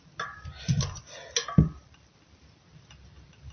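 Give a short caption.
Light metal clicks and scrapes of an adjustable peg spanner turning a fine-threaded locking ring into a BSA Bantam D7 rear wheel hub.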